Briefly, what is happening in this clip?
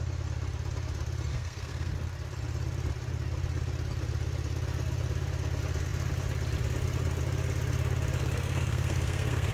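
Engine of a Wickham Type 17 rail motor trolley running as it travels along the track, a steady low note that grows louder as the trolley draws near.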